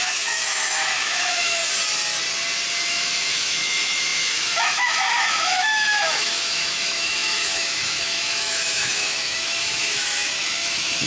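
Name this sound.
rooster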